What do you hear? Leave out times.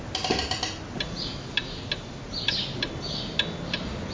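Mechanical Seiko 5 Sports automatic wristwatch, set into a wooden block, ticking close to the microphone.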